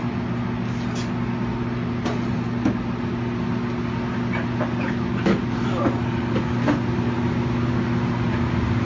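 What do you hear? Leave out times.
Steady hum of a biosafety cabinet's blower fan, with a low electrical tone.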